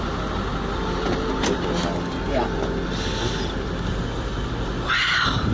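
Steady road noise of a car driving, a low rumble of tyres and engine heard from inside the cabin. It is broken by a couple of light clicks about one and a half and two and a half seconds in and a short, loud rush of hissing noise near the end.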